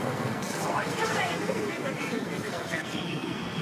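Street ambience: indistinct background voices over a steady hum of traffic, with a couple of short clinks near the start.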